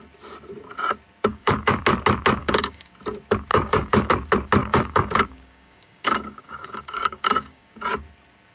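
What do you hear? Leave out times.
Scattered metallic clinks of scrap copper and brass parts being handled on a steel workbench.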